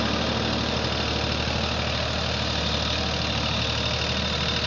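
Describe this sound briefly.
Sonalika DI 47 RX tractor's diesel engine running steadily under load while pulling a tine cultivator through soil.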